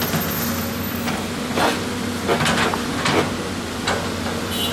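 CAT 320D hydraulic excavator's diesel engine running steadily while its steel bucket digs into rocky soil, with several short clanks and scrapes of bucket against rock, the loudest about one and a half to three seconds in.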